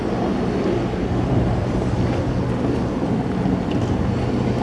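Steady low engine rumble with a noisy hiss over it, like a vehicle engine running, with a few faint clicks.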